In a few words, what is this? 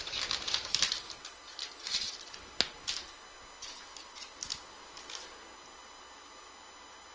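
foil wrapper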